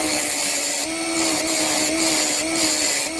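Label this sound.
wood lathe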